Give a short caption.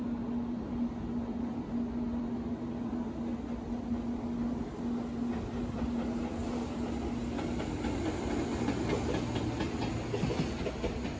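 EF210 electric locomotive running past with a container freight train, the wagons following with a steady rhythmic clickety-clack of wheels over rail joints.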